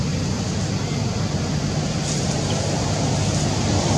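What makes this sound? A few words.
traffic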